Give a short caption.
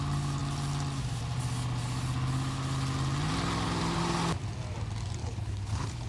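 Formula offroad buggy engine revving hard, the pitch surging up and falling back again and again as the throttle is worked on a steep dirt climb.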